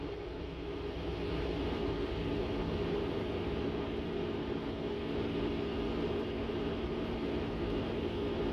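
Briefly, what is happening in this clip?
Scania N230UD OmniCity bus heard from inside the saloon while under way.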